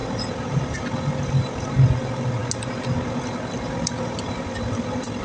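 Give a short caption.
Steady low machine hum with a few faint, sharp metallic clicks scattered through it, from a torque wrench and socket turning the cylinder-head bolts of a reciprocating refrigeration compressor as they are torqued down.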